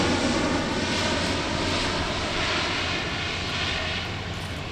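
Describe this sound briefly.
C-130J-30 Super Hercules flying a low pass on its four Rolls-Royce AE 2100 turboprops with six-bladed propellers.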